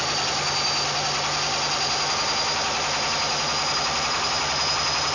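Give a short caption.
Old Arçelik front-loading washing machine running loud in its spin, with a steady low hum and a high motor whine that climbs slowly as the drum speeds up.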